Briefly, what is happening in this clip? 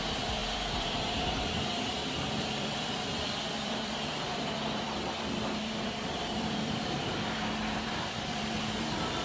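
High-pressure water jet from a pressure-washer lance hissing steadily as it blasts foam and mud off a dump truck's steel body and tyres, over a low pulsing hum.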